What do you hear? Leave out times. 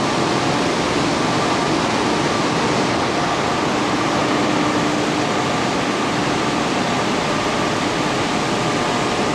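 Steady rushing noise of machinery in an industrial hall, with a faint hum of several steady tones running under it.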